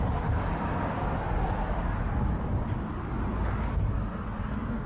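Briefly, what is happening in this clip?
A passing road vehicle.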